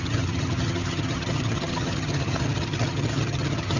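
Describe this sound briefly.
Rolls-Royce Merlin V12 aero engine running steadily on a ground test stand, driving its propeller, with a deep even note.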